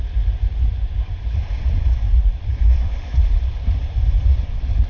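River rapids rushing and splashing around an inflatable raft, with a steady low rumble of wind and water buffeting the microphone.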